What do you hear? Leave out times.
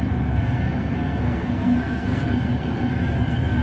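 Electric intercity train running along the track, heard from inside the carriage as a steady rumble of wheels and running noise.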